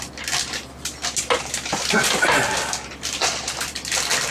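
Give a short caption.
Plastic bag crinkling and cardboard packaging rustling as a desktop computer tower in a plastic bag is worked loose and lifted out of its shipping box, with scattered light knocks and scrapes.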